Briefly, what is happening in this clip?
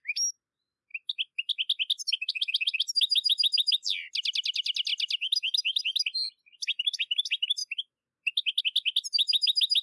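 European goldfinch singing: long runs of rapid twittering and trills, with a few short pauses between phrases.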